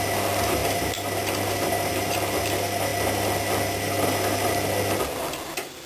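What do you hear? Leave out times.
AEG Lavamat 76730 front-loading washing machine spinning its drum with a steady motor hum.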